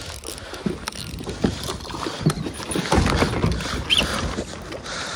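A small hooked largemouth bass being reeled in and landed into a plastic kayak: irregular clicks, knocks and water splashing, busiest in the middle.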